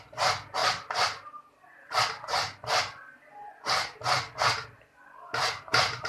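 Bottle gourd being grated into shreds on a hand grater: rasping strokes in quick runs of three or four, with short pauses between the runs.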